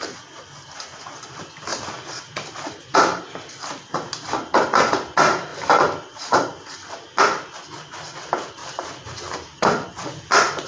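Wheat-flour roti dough being kneaded and pressed by hand in a steel bowl: irregular soft thumps and slaps, several in quick runs.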